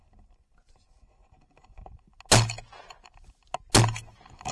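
Two shotgun shots about a second and a half apart, each a sharp bang with a short low boom, then a quieter bang near the end.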